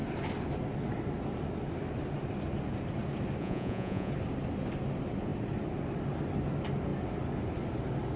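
Wire shopping cart rolling steadily over a supermarket floor, a continuous rumble with a few light rattles, over the low hum of the store's refrigerated cases.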